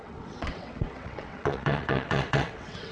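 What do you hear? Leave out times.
A kitchen spatula being knocked against the rim of a tube cake pan to shake off chocolate cake batter. The knocks are sharp and come in quick clusters.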